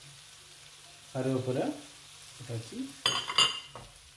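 Garlic frying in hot oil in a pan with a steady sizzle. A short pitched scraping sound comes about one and a half seconds in, and two sharp metal clinks of a utensil against the pan near the end.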